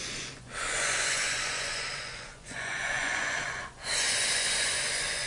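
A woman taking slow, deep calming breaths in and out as a deep-breathing exercise, four breath sounds of a second or two each with short pauses between.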